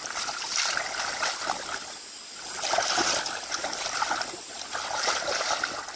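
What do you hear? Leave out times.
Shallow muddy water splashing and sloshing in uneven surges as a person wades through it.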